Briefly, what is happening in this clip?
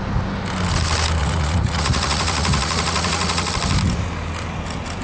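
A vehicle engine passing close by.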